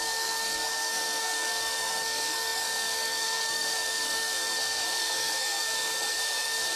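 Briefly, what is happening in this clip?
Cordless drill running at a steady speed in low gear, a cheap Ryobi 3/16-inch twist bit coated in cutting wax boring into quarter-inch-thick steel tubing under heavy pressure. A constant motor whine over the hiss of the bit cutting.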